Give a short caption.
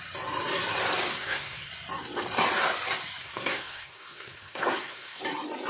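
Boiled potato cubes frying with onions and green chillies in a kadhai, the oil sizzling while a slotted metal spatula stirs and scrapes through them.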